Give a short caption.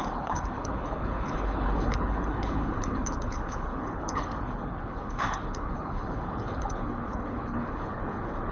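Rustling and rubbing of a body-worn camera against clothing and handled objects over steady street noise, with three sharp knocks spread through.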